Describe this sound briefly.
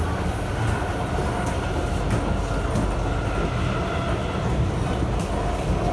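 Kawasaki & Nippon Sharyo C751B metro train heard from inside the carriage, running along the track with a steady low rumble and a faint motor whine.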